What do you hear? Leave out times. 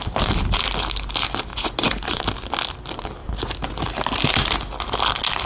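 Foil wrapper of a Panini Court Kings trading-card box topper crinkling and tearing as it is opened by hand.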